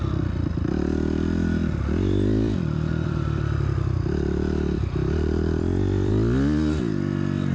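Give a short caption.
2006 Honda CRF250R's four-stroke single-cylinder engine heard from on board, ridden at low speed through warm-up turns, the throttle opened and eased so the revs waver.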